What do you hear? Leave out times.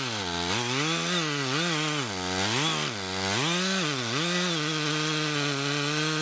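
Two-stroke chainsaw cutting into a large tree trunk at high revs, its pitch repeatedly dipping and recovering as the chain loads up in the wood.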